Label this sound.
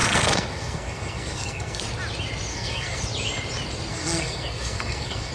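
horse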